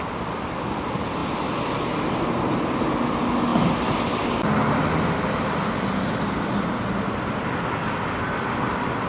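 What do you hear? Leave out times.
Vienna-built E1 articulated trams running in street traffic.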